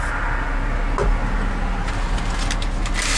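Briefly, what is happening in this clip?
Dishes and utensils clinking and knocking, many small sharp knocks in a row, with a few stretches of hissing noise.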